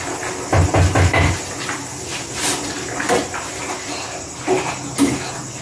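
Metal spoon clinking and knocking against a cooking pot as soup is stirred: a quick run of clinks about half a second in, then a few single clinks.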